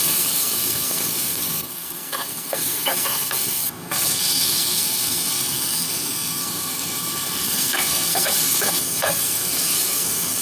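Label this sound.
frying pan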